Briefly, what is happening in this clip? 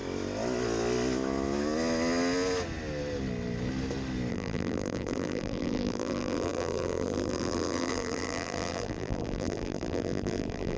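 Yamaha YZ465G two-stroke single-cylinder motocross engine at racing speed, its pitch climbing and falling over and over as the throttle is worked, with brief dips several times where the throttle closes.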